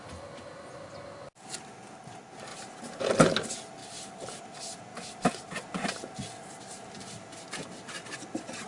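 Soft grass broom sweeping a floor in short repeated brushing strokes, with one louder knock a little past three seconds in. The sweeping starts after about a second and a half of faint room hiss.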